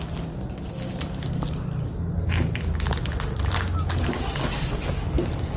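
Handling noises at a table: a run of crinkles and small clicks, like plastic packaging and equipment being moved, over a low steady hum.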